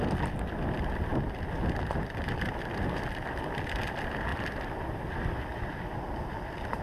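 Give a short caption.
Bicycle riding over a rough dirt trail, heard from an action camera on the rider: a steady rush of wind on the microphone mixed with constant rattling and knocks from the bike over the bumpy ground.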